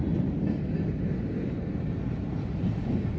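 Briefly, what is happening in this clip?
A CSX freight train's cars rolling past at speed, with a steady rumble of steel wheels on rail.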